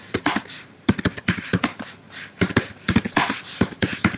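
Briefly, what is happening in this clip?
Typing on a computer keyboard.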